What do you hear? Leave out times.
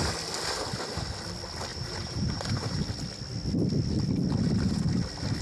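Dogs splashing and sloshing as they wade and swim through pond water, with wind buffeting the microphone in rough low gusts. A thin steady high tone runs underneath.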